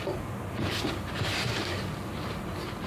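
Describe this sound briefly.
Cardboard box flaps being folded open and plastic air-pillow packing being handled.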